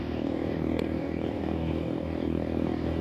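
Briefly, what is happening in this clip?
Motorcycle engine running at a steady cruising speed while being ridden, its note holding an even pitch.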